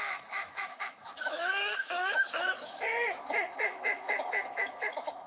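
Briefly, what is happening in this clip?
Ducks, presented as northern shovelers, calling continuously. Fast runs of short clipped notes are mixed with quacks that bend in pitch, broken by a few brief pauses.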